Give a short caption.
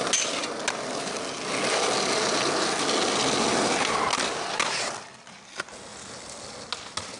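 Skateboard wheels rolling over rough asphalt, with several sharp clacks of the board hitting the ground.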